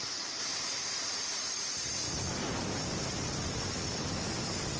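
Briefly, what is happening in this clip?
Laser cutting machine's cutting head cutting 3 mm brass sheet: a loud, steady hiss of assist gas jetting from the nozzle.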